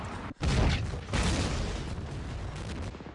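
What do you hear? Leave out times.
Reenactment battle firing: rifle and machine-gun blanks going off in quick strings, with several louder pyrotechnic blasts set off among them.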